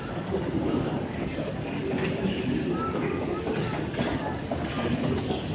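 Steady rumble and clatter of a running metro escalator, heard while riding down on its moving steps.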